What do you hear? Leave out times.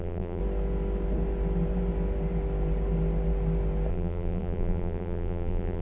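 Steady background hum with a few faint unchanging tones, with no clear sound from the kitten's play with the ribbon.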